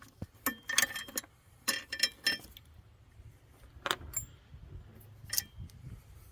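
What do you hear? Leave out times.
Metal hand tools clinking and clicking: a socket wrench on an extension knocking against metal in short, irregular clusters.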